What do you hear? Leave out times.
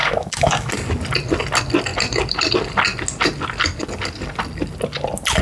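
Close-miked chewing of a mouthful of food with the lips closed.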